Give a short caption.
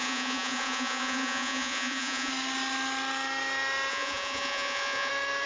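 Radio-controlled MD 500 scale model helicopter in flight: a loud, steady high-pitched whine of motor and rotor blades that swirls and shifts in tone as the model moves back and forth overhead.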